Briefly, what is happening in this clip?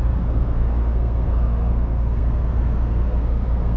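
MAN TGX 18.440 truck driving at a steady pace: an even engine drone with tyre and wind noise, unchanging throughout.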